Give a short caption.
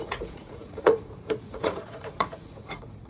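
Hand tools and metal parts of an electric scooter's rear end clicking, clinking and scraping in irregular bursts while it is being taken apart.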